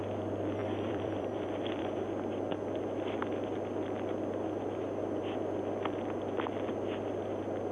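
Steady hiss with a faint low hum and a few faint, short clicks scattered through.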